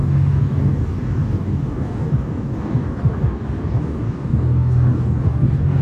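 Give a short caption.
Busy city street.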